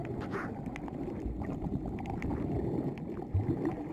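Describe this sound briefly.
Muffled churning and gurgling of water heard through a camera held underwater, swelling and dropping unevenly as the snorkeler swims, with a few sharp knocks.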